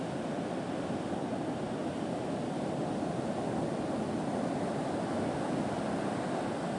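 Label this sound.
ocean surf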